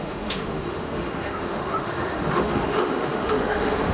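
Graphtec vinyl cutting plotter running a test cut: a faint motor whine that rises and falls in short strokes as the carriage and media move, with a light click about half a second in.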